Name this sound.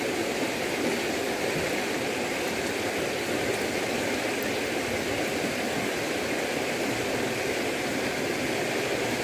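river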